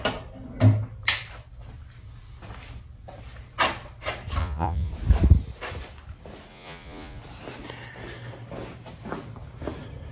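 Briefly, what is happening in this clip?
Irregular clatters and knocks of tools and hardware being handled and moved about on a garage workbench.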